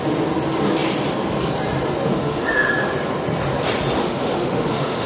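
Dense tropical rainforest ambience: a steady din of insects with short, high-pitched calls repeating every second or two.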